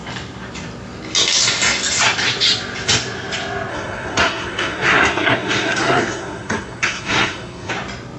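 Boiled crawfish being peeled and eaten: shells cracking and crackling, with chewing and mouth noises. It comes as a run of clicks and crunches that starts about one and a half seconds in and dies away near the end.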